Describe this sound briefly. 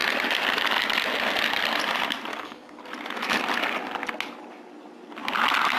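HO scale model train cars rolling along the track, heard from a camera riding on one of the cars: a dense rattle of small clicks from the wheels on the rails.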